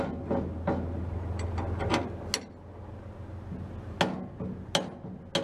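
Steel pintle hitch being worked by hand, freshly greased and moving freely: a quick run of sharp metal clacks and clicks, then three more spaced out near the end. A low hum stops about two and a half seconds in.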